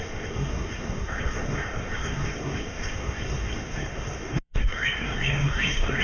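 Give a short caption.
Outdoor background with a steady low rumble of wind on the microphone.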